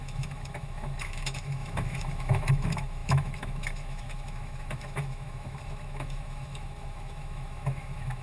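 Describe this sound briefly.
Knocks and thumps against a small open boat's hull as snoek are hauled aboard on handlines, over a steady low hum.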